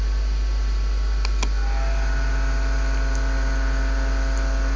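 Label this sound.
computer mouse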